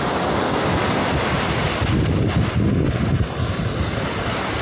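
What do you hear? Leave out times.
Small waves breaking and washing up a sandy beach, with wind buffeting the microphone.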